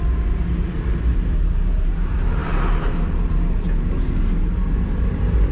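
A car driving on the road: steady engine hum and road rumble, with a brief swell of rushing noise about two and a half seconds in.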